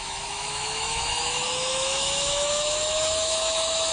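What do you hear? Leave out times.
Motor of a CENZIMO 110,000 rpm cordless 3-in-1 vacuum/duster/blower running with a steady whine.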